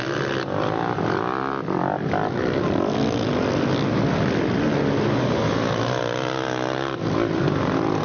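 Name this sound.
ATV engine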